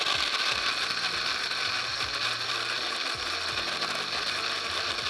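Electric mixer-grinder switched on and running steadily, its steel jar grinding chicken into a smooth keema paste.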